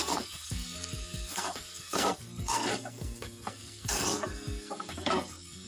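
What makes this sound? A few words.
stirring spoon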